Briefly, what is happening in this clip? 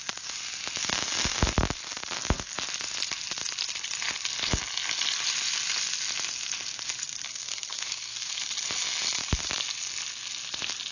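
Coral mushrooms frying in oil in a stainless steel pan, well browned.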